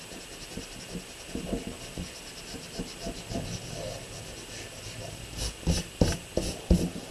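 Pencil eraser rubbing back and forth on paper in quick, even strokes, lifting leftover pencil lines. A few louder knocks near the end as the paper and pencil are handled.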